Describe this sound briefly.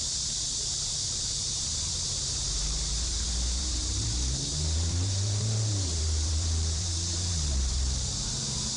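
A loud, steady, high-pitched buzzing chorus, typical of cicadas in street trees, over low street traffic noise.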